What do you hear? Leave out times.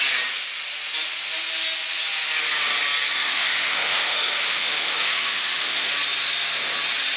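Corded angle grinder cutting into wall tile and grout along the ceiling line.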